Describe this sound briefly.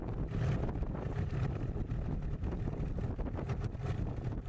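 Wind buffeting the microphone: a loud, steady low rumble that flutters unevenly.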